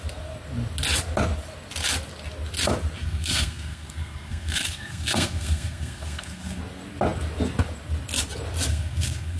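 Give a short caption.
A head of raw cabbage being shredded by hand against the fixed curved blade of a boti, a floor-mounted kitchen blade: crisp, irregular cutting strokes, several clearly louder than the rest.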